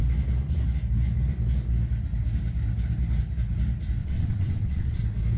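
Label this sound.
car engine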